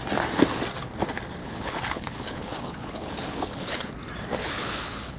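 Rustling and crinkling of a padded paper mailer and Styrofoam packing peanuts as hands dig through the package, with scattered light clicks and one louder rustle about four seconds in.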